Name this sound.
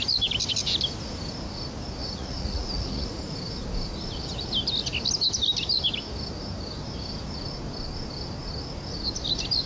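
birds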